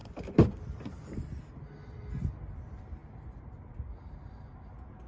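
Rear swing gate of a Ford Bronco being unlatched and swung open: a sharp clunk of the latch about half a second in, a few lighter knocks over the next two seconds, then only a low steady background.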